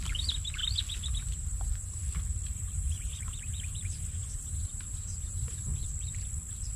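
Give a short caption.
Outdoor ambience: a steady low rumble of wind on the microphone.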